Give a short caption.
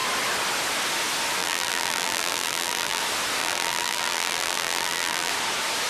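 Rocket engine of Armadillo Aerospace's Pixel quad vehicle firing continuously during a tethered hover: a loud, steady, rushing hiss of exhaust, with a faint steady tone underneath.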